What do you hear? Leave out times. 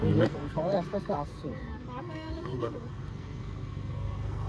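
People talking in low voices over a steady low rumble.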